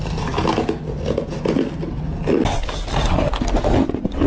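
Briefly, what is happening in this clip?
Close-miked crunching and crackling bites of frosty freezer ice, many quick sharp crunches one after another.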